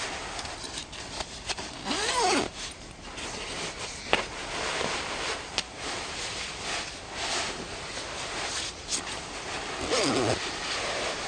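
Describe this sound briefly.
Sleeping bag rustling and scuffing as a person climbs in and settles down on a suspended bed, with several quick sweeping zip pulls as the bag is zipped up.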